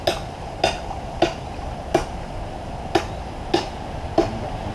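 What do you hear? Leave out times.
A hand tool striking repeatedly.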